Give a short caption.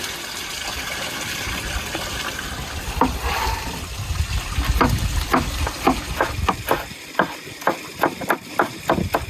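Kitchen knife chopping on a wooden cutting board.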